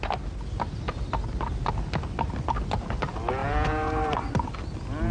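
Hooves clopping irregularly on hard ground as cattle are driven in, with a single drawn-out cow moo about three and a half seconds in.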